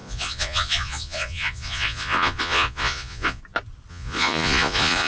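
Close rustling and clicking of things being handled, in two spells with a short gap, over a low steady rumble.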